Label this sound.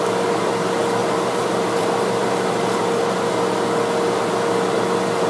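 machine hum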